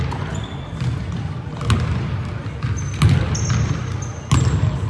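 Basketball bouncing on a hardwood gym floor: four separate bounces at uneven intervals, each echoing in the large hall.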